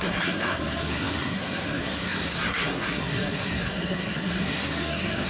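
Hitachi hydraulic excavator's diesel engine running steadily under load while it loads a dump truck, with three short clattering bursts, about half a second in, about two and a half seconds in and near the end.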